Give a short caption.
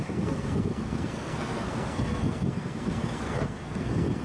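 Mazda CX-5 driving.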